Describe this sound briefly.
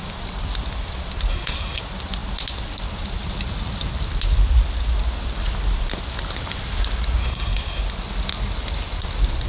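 Wood campfire crackling, with sharp irregular pops and snaps.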